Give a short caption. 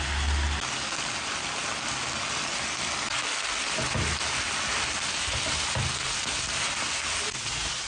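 Food frying in hot oil on a tawa.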